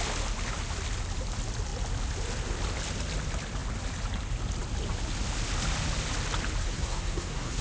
Waves med sloshy bell harbour sound low tide Saint John 190924
Light waves, bell and kind of humming from a bouy maybe a mile out, harbour. Stereo spaced EM172s.
bell, waves, harbour